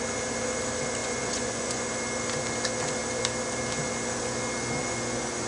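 A steady machine hum made of several held tones over a faint noise, with a few faint ticks.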